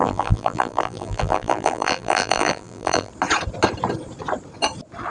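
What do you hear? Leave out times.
Metal spoon clicking and scraping against a glass bowl while stirring thick broken-wheat batter with jaggery syrup.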